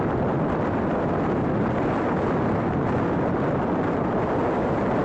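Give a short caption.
Steady wind buffeting on the microphone of a motorcycle riding along a dirt trail, with the bike's engine running underneath.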